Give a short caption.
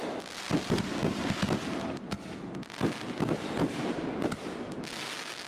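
Aerial fireworks going off: many sharp cracks and bangs in quick succession.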